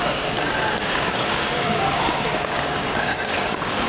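Busy sports-hall ambience: background chatter of many people with scattered sharp pops of pickleball paddles hitting plastic balls on the surrounding courts.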